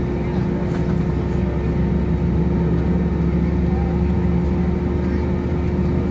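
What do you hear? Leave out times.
Airbus A321's IAE V2500 engines running at low ground thrust, heard from inside the cabin over the wing: a steady drone with a constant hum.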